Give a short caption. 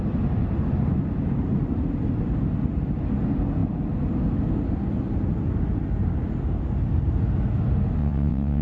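Boeing 737 airliner's twin jet engines at takeoff power, a loud, steady rumble with a wavering hiss above it during the takeoff roll.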